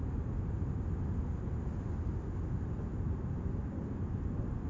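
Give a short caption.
Steady, deep rush of Niagara's Horseshoe Falls and the rapids at its brink, an unbroken wall of water noise heaviest in the low end.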